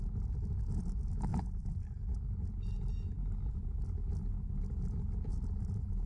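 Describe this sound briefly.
Wind buffeting an action camera's microphone while riding a bicycle, a steady low rumble of rushing air.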